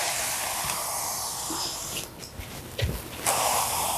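Applicator pad wiping excess stain and finishing oil off a stained wood board along the grain: a steady soft rubbing hiss, with a short break and a light knock about three seconds in.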